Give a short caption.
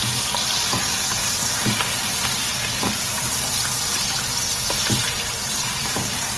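Bratwurst pieces sizzling steadily in hot liquid butter in a stainless steel pot.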